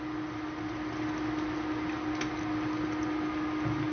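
Steady mid-pitched hum under an even hiss from the electric cooktop heating a pot of simmering soup, with a couple of faint clicks.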